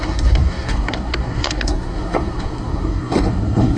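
Scattered clicks and light knocks of hands working at a pickup's hood and engine bay, with a faint steady hum starting about a second in.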